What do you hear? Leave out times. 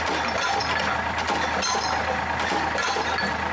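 Engine of a GTB-2000 cable percussive drilling rig running steadily.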